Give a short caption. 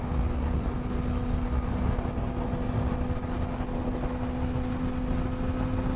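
Suzuki GSX-R sportbike engine holding a steady, even drone at constant highway cruising speed, with low wind rumble on the microphone underneath.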